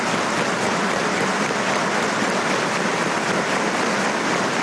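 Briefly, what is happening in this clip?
A large crowd of deputies applauding in a long, unbroken ovation, steady in loudness throughout.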